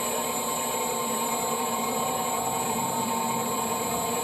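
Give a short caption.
TBM Reference Cutter RC 800 vegetable cutting machine running empty, its feeder disc and horizontal knife disc turning in opposite directions. A steady machine hum with several unchanging tones.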